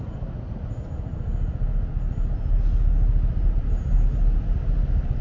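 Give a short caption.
Road traffic heard from a moving vehicle.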